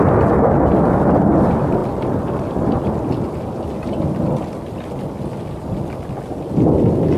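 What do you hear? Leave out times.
Rolling thunder.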